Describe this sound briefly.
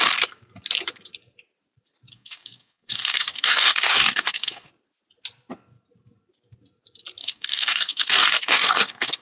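Foil trading-card pack wrappers being torn open and crinkled, one pack after another.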